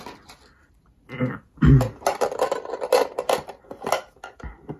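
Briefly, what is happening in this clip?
Packaging of a Pokémon trading card pack being torn and crinkled open by hand: scattered short rustles.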